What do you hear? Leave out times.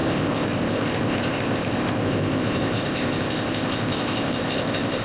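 Steady low machine hum.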